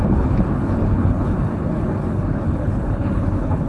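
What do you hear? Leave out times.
Car driving along: a steady rumble of engine and tyres on the road.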